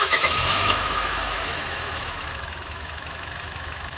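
A Nissan Kicks' 1.6-litre four-cylinder engine starting up and running on carb cleaner fed from an aerosol can in place of gasoline. It is loudest for about the first second, then settles steadily quieter toward idle.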